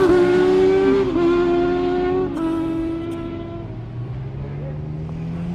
750cc+ qualifying plus some commentary ... Ian Watson Spring Cup ... Olivers Mount ... Scarborough ... open lavalier mics either side of a furry table tennis bat used as a baffle ... grey breezy day ...
Scarborough, UK, 15 April 2012, 11:50